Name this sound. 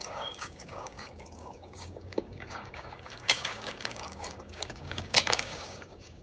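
chewing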